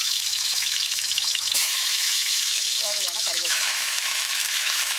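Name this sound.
frying oil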